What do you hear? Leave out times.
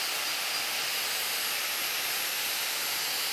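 Angle grinder with an Osborn wire wheel running steadily against a cast iron casting, a continuous high scratchy hiss as the wheel scrubs off old paint.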